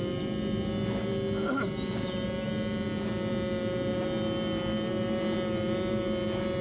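Group humming in bhramari pranayama (bee breath): several voices each hold a steady, buzzing 'mmm' at different pitches, one voice sliding up into a higher held note at the start. A short sharp knock sounds about one and a half seconds in.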